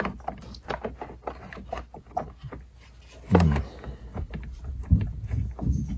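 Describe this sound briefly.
Irregular small clicks and knocks of hard plastic parts being handled and pushed into place in a 1/8-scale RC truck's chassis, a part that will not slide in easily.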